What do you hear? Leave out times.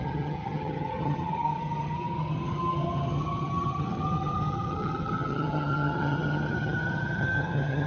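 Tokyo Metro 17000 series train's Hitachi SiC-VVVF inverter and 8-pole traction motors accelerating from a stop, heard inside the car.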